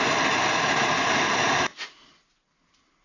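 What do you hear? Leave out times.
Hand-held gas torch burning with a loud, steady hiss as it heats a steel horseshoe clamped in a vise, ready for bending.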